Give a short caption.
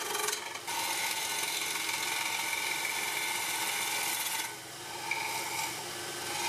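A turning tool cutting the spinning end face of a pear-wood vase on a wood lathe: a steady scraping hiss of the cut.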